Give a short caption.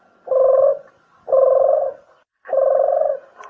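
Lure recording of doves cooing, puter geni (ringneck dove) and Sunda collared dove (deruk jawa): low, hoarse coos in repeated phrases of several notes.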